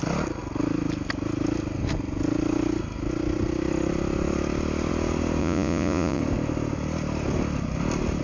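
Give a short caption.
Dirt bike engine heard from on board, its note rising and falling with the throttle as it rides a rough trail. Occasional brief knocks and clatter from the ride over the ground.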